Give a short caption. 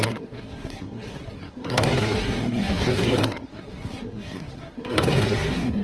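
Film storm ambience: wind gusting and thunder rumbling, rising in three long swells.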